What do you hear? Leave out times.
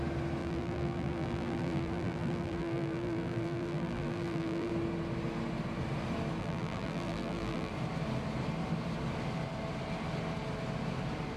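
Claas Jaguar self-propelled forage harvester running steadily while chopping maize.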